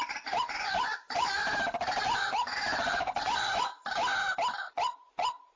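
White-breasted waterhen calling: a monotonous series of short rising notes, about two and a half a second, broken in the middle by a harsh, loud bout of croaking before the even notes resume.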